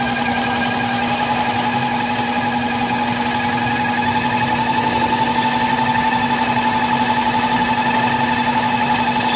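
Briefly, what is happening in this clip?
Motorised line spooler spinning a large conventional fishing reel as 80-pound braided line winds onto it: a steady motor whine over a low hum.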